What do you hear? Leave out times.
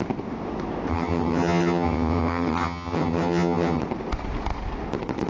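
Daytime fireworks display.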